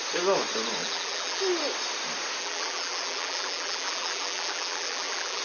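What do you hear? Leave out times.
A steady, high-pitched chorus of insects, shrilling without a break and with a faint pulsing underneath.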